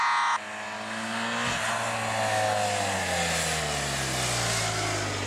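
A vehicle horn sounds for about a second and stops sharply. Then a motor vehicle's engine passes close by, its pitch falling steadily as it goes away.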